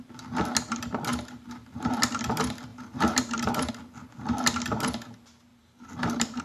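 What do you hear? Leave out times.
Hand-cranked leather shoe patcher sewing machine stitching through two layers of thick 9/10 oz veg-tan leather.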